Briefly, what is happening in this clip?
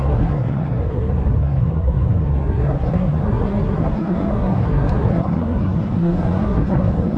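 Dodge Ram 3500 pickup driving along a dirt track, its engine running with a steady low drone.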